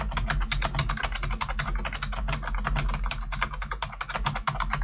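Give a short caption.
Fast, steady typing on the HP Wireless Keyboard 300's membrane keys.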